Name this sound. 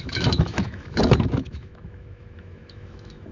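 fish flopping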